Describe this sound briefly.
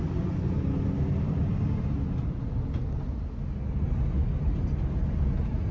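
Hino R260 bus underway: steady diesel engine sound with road noise, heavy in the low end.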